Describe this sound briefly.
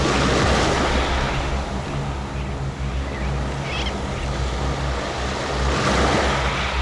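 Small waves washing up and running back on a sandy beach.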